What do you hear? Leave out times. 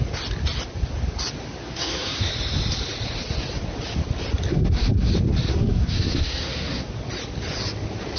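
Aerosol can of high-heat spray paint hissing in repeated short bursts as it is sprayed along steel rods, with wind buffeting the microphone in low rumbling gusts.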